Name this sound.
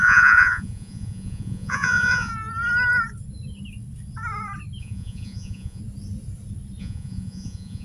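cat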